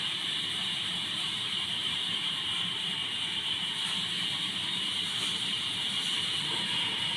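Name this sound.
band sawmill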